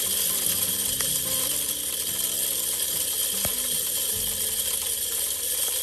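Electric game feeder's 6-volt spinner motor running steadily on a test run, whirring as the spinner plate throws corn out in all directions.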